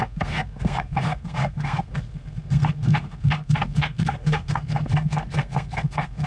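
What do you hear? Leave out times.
Kitchen knife cutting peeled courgette on a plastic cutting board.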